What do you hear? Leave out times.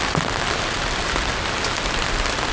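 Steady rain falling.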